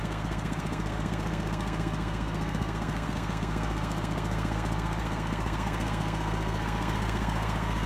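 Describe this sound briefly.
An engine idling.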